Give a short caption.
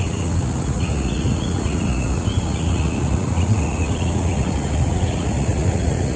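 Outdoor forest ambience: a steady high insect drone, like crickets or cicadas, with short bird chirps repeating throughout.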